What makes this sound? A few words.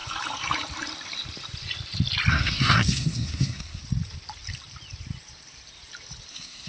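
water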